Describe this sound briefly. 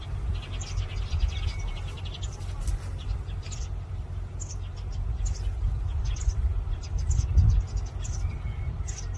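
Outdoor wildlife calls.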